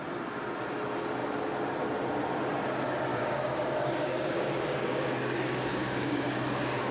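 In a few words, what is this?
machine drone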